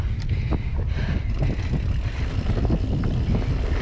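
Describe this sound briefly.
Mountain bike riding a dirt singletrack: steady wind rumble on the microphone with tyre noise, and scattered knocks and rattles from the bike over bumps.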